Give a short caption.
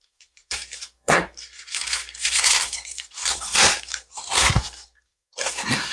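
Plastic postal mailer being opened by hand and its plastic-wrapped contents pulled out: crinkling and rustling of plastic packaging in several loud bursts, with a few sharp cracks.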